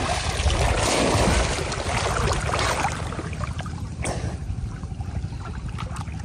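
Pond water splashing and sloshing as a person wades and moves through it chest-deep, with one loud splash about half a second in and a smaller one past the middle.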